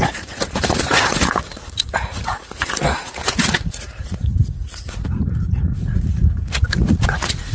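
Irregular crunching, scraping and clicking of hard, icy snow as it is dug at by fingers and then poked with a stick.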